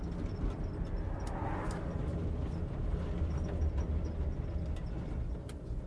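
1979 Chevy C20 pickup rolling with its engine stalled: a steady low rumble of tyres and chassis, with a few light knocks and rattles. The 454 big block has died, and it sounded starved for fuel.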